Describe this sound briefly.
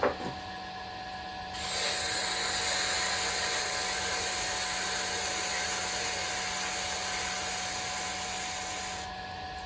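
Wooden tool scraping against a clay pour-over dripper turning on a pottery wheel.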